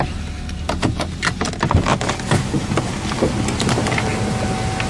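Clicks, knocks and rustling as someone climbs out of a car holding the camera, over a low steady hum. A steady tone comes in about two seconds in and keeps going.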